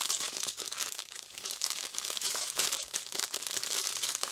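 Small clear plastic bags of diamond painting drills crinkling and crackling as they are handled and shuffled, a continuous run of tiny clicks.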